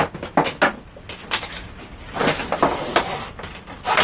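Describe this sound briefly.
Cardboard box being handled and opened: irregular knocks, clicks and scrapes of cardboard and plastic packing straps being worked off, with a few short rustling scrapes.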